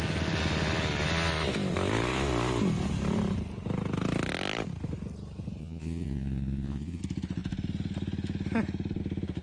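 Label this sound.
ATV engine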